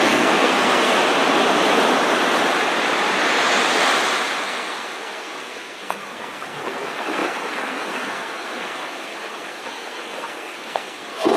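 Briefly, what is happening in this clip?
Ocean surf breaking on a beach: two swells of wave noise.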